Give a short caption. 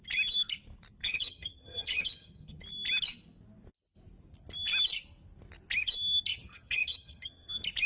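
A caged prenjak kepala merah (a rufous-headed tailorbird-type songbird) calls over and over in a harsh, noisy chattering.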